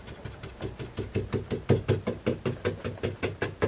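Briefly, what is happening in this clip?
A wooden stick rubbed back and forth over a packed mud wall to smooth it.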